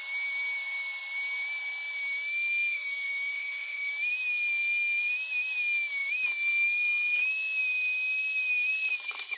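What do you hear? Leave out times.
Flexible-shaft rotary tool with a small grinding stone grinding the edge of a steel blade.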